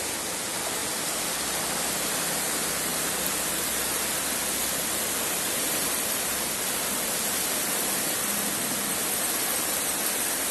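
Steady rushing of a fast river flowing over shallow rapids and rocks, an even hiss of moving water with no breaks.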